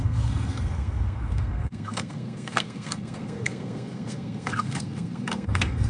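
Scattered light clicks and clinks of plastic and metal engine-bay parts and fittings being handled in a car's engine bay, thickest in the middle and again near the end, over a low rumble that drops out about one and a half seconds in and comes back near the end.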